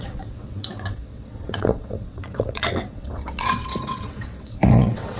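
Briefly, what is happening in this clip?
A person sipping a drink from a stemmed glass.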